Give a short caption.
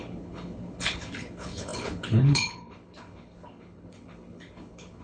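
Metal spoons and chopsticks clinking against bowls, with slurping and chewing as cold bean sprout and cucumber soup is eaten.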